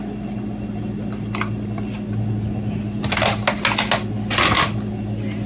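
A few light clicks and taps from a spoon and plastic kitchen containers being handled on a countertop, most of them bunched together in the second half, over a steady low hum.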